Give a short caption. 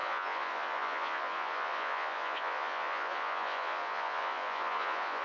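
Shallow rocky stream running over stones: a steady rush of water over the riffles, with small splashes flecking it throughout.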